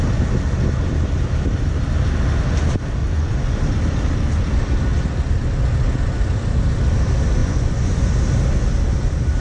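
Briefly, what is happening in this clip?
Scania S650's V8 diesel engine idling steadily with a low rumble.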